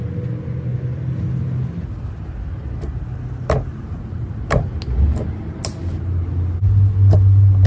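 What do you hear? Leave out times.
A hand squishing and pressing slime on a table.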